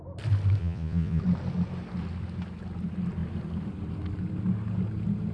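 Jet ski engine running at low speed with a steady low hum, over water rushing. It starts abruptly about half a second in.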